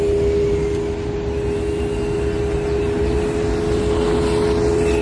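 RC car's motor running with a steady, even-pitched drone, over a constant low rumble.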